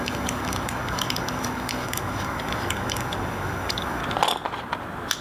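Small clicks and scrapes of a precision screwdriver turning a screw into a folding knife's handle, then two sharper taps near the end as the driver is set down on the mat.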